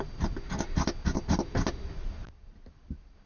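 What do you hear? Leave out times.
Silicone spatula stirring runny glue and sugar-salt water in a glass bowl. A few faint taps come first.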